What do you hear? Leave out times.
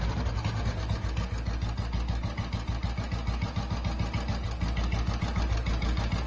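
2003 Royal Enfield Bullet Electra's single-cylinder engine idling steadily with a low, even thump.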